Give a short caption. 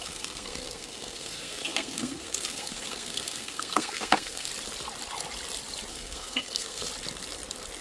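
Water trickling steadily.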